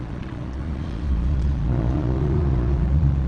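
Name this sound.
crane engine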